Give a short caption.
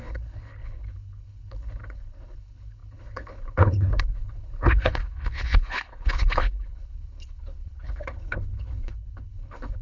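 Wind buffeting the microphone and sea water slapping against the hull of a small outrigger fishing boat drifting on open water.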